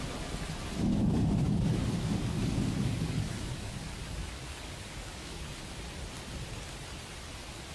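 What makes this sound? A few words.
thunderstorm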